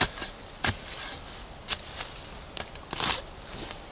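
Steel shovel blade chopping down into forest soil and roots: two sharp strikes in the first second, a couple of lighter ones, then a longer gritty burst near the end.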